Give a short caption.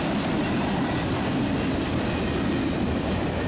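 Freight train boxcars rolling past, with a steady rumble and the clickety-clack of steel wheels over the rail joints.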